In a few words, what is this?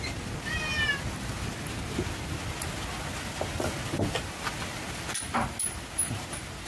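cat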